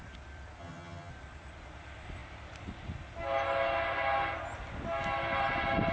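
Approaching BNSF diesel locomotive sounding its air horn in two long blasts, the first starting about three seconds in and the second following after a short gap, over a steady low rumble.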